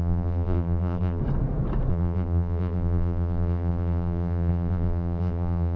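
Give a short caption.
Car engine and road noise while driving: a steady low rumble with an engine hum, broken by a few brief knocks and clicks.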